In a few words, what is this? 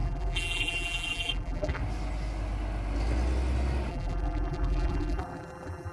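wheel loader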